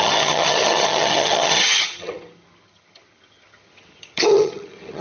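A power drill-driver running steadily for about two seconds, undoing the fixings of a car's rear wiper motor, then spinning down and stopping. About four and a half seconds in, a single sharp knock with a short ring as the part is handled.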